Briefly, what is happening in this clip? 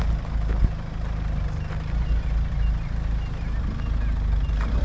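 Off-road 4x4's engine running under load.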